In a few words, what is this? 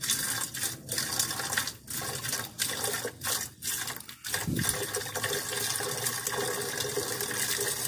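water pouring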